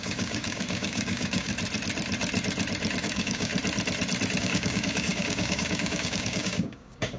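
New Tech GC-8700 industrial lockstitch sewing machine running steadily at a fast even stitch rate, sewing a seam along the fabric edge, then stopping near the end.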